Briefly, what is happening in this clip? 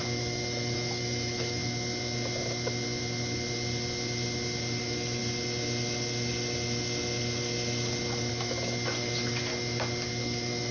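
Electric potter's wheel motor running with a steady hum, and a few faint clicks.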